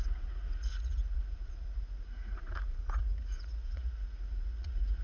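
Wind buffeting the microphone in a low rumble, with a few short scratchy rustles and clicks.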